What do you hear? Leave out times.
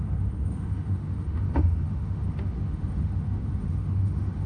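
A steady low hum in the background, with a few faint taps and scrapes from a silicone spatula folding dry flour and cocoa powder into batter in a mixing bowl.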